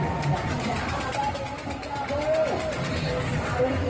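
Busy fairground din: people talking over a steady low machine hum, with a fast run of faint high clicks in the first couple of seconds.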